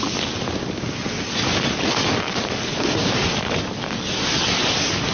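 Wind noise on the microphone, with rustling and a few light knocks and clicks from an angler handling his gear at his seat.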